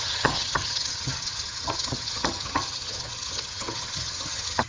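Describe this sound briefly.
A piece of meat, which looks like chicken breast, frying on diced onion in a pan with a steady sizzle while a turner presses it; the sizzle cuts off suddenly.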